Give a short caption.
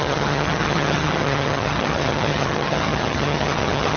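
Ocean surf breaking and washing in over a shore of large rounded stones.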